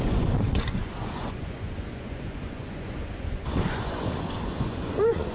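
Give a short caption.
Surf breaking and washing over a rocky reef, with wind buffeting the microphone.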